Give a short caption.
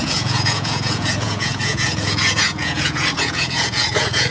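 Steel knife blade being sharpened on a flat sharpening stone.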